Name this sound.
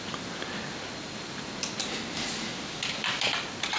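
computer mouse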